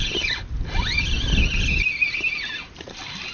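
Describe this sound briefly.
Spinning reel cranked in quick bursts as line is wound in: each burst is a wavering whine that rises as the crank speeds up and falls away as it stops, several in a row.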